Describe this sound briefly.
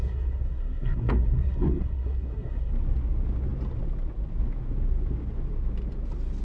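A vehicle's engine and drivetrain running steadily at low speed in four-wheel travel over a snowy trail, heard from inside the cab as a loud, steady low drone.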